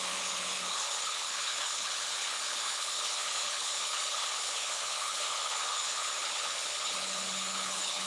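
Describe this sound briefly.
Biscuit jointer's electric motor whining steadily at full speed.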